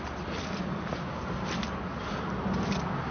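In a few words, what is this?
footsteps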